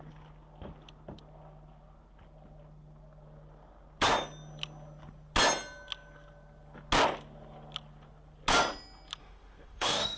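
Five shots from a single-action revolver, about one and a half seconds apart, each followed by the ringing of a struck steel target plate.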